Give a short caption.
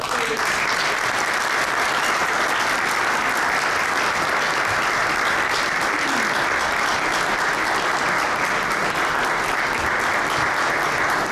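A large indoor audience applauding.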